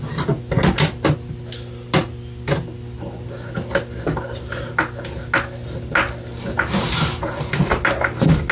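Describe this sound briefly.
Small screws being driven by hand through a metal piano hinge into a wooden seat: irregular clicks, taps and scrapes of the screwdriver and screws, over a steady low hum.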